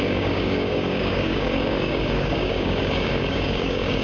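Ultralight trike's rear-mounted engine and pusher propeller running steadily at low power on the ground.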